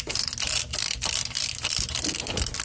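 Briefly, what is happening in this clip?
Twist ratchet clicking rapidly and unevenly as its handle is twisted to spin a loose 15 mm starter motor mounting bolt out.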